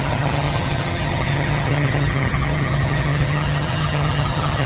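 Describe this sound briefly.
Heavy semi-trailer trucks driving by with their diesel engines running, with horn toots among them.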